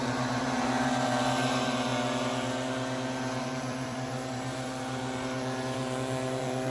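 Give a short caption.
Two-stroke gas backpack leaf blower running steadily at high throttle.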